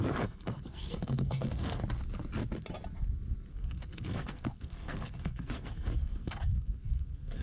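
Small stick campfire crackling, with the crunch of snowshoe footsteps in snow as someone walks up and crouches beside it.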